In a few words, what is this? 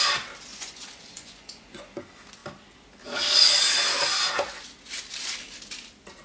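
hand plane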